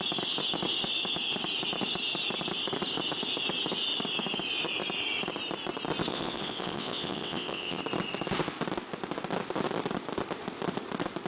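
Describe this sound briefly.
A fireworks barrage: a dense, unbroken string of bangs and crackling bursts.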